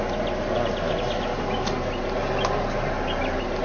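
Vehicle engine idling steadily at close range, with a few sharp clicks over it.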